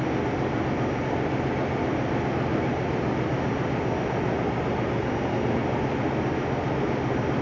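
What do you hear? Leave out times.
Marine diesel generator engines running steadily in a ship's engine room: a loud, even engine noise made of a fast continuous firing pulse over a low steady hum, with no change in speed or load.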